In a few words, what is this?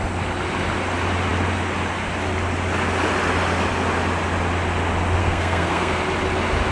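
ship engine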